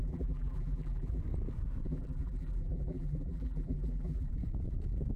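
Wind buffeting the microphone of a moving bicycle rider: a loud, steady low rumble with constant flutter.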